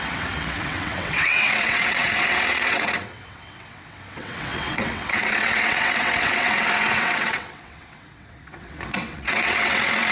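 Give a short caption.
Impact wrench driving hex-head lag screws through a steel plate into a wooden beam.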